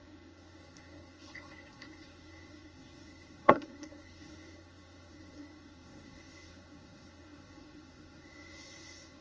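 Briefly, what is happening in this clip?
Fire cider dripping from a cheesecloth bundle through a plastic funnel into a glass mason jar.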